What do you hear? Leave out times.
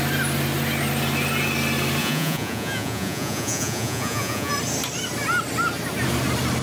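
Construction-site street sound in a run of short clips: heavy machinery engines running with a steady low hum, traffic and voices around them.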